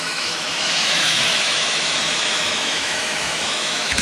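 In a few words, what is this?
vacuum cleaner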